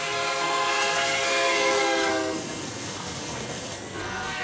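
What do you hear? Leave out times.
A BNSF freight locomotive's air horn sounding for a grade crossing.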